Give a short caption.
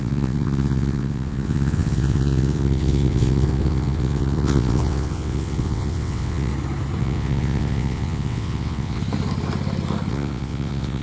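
Old Ford tractor's engine running steadily as it pushes snow with a front plow blade.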